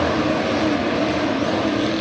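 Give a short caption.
A pack of IMCA Modified dirt-track race cars running past, their V8 engines blending into one loud drone.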